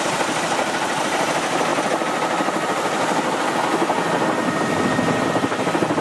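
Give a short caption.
Helicopter rotor and engine running, heard from inside the cabin, as the aircraft sets down and sits on the ground.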